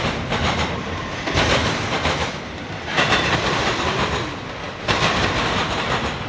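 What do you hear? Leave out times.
Norfolk Southern double-stack intermodal train of container well cars rolling past close by: steady noise of steel wheels on rail, broken by frequent irregular clacks as the wheel sets cross rail joints.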